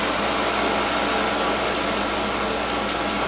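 Steady mechanical hum and room noise, with a few faint, soft ticks over it.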